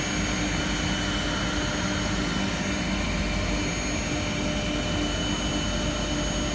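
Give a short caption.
The high-speed electric router spindles of a multi-head CNC mortising machine running and cutting mortises in wood.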